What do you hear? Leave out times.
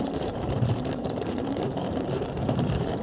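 Plarail toy train's small battery motor and gearbox whirring steadily, with frequent clicks and rattles from the plastic wheels running over the blue plastic track, heard close up from a camera car riding on the train.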